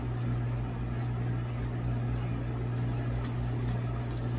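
Steady low hum with a faint hiss in a small room, with a few very faint ticks.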